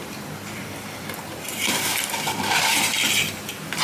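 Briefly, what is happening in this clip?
Fast-food packaging handled: a paper burger wrapper and a cardboard fry carton crinkling and rustling.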